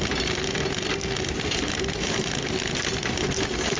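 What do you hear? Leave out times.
Land Rover Series III driving slowly along a rough gravel track: a steady engine note under a constant crackle and rattle from the tyres on loose stones and the vehicle body.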